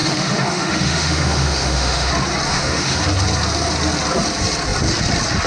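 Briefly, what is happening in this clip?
Garden hose spray hitting the painted steel shell of a tool chest and splashing off it: a steady rush of water as the cleaner is rinsed away.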